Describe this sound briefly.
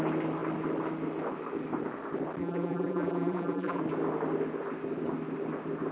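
In-cabin sound of a Mitsubishi 3000GT VR-4's twin-turbo V6, fitted with upgraded 19T turbochargers, driving on the freeway.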